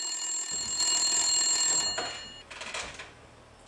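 A bell-type telephone ringing: one long ring that starts abruptly, holds for about two and a half seconds and cuts off.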